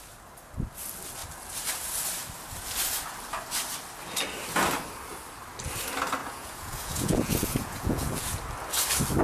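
Irregular footsteps crunching and scuffing over debris and undergrowth, about one a second, with rustling as someone walks through. Low buffeting on the microphone near the end.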